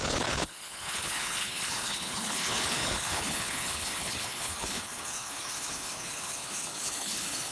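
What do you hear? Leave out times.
High-pressure steam car washer's spray lance blasting steam.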